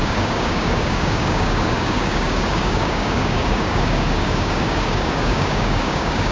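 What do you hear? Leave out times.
Mountain stream water pouring steadily over a small concrete weir and rushing through the whitewater just below it, heard close up as a loud, even rush.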